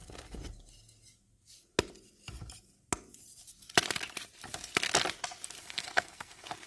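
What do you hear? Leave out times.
Reformed gym chalk blocks crushed and crumbled by hand: dry crunching and crackling in bursts, with sharp snaps as pieces break and a few short pauses.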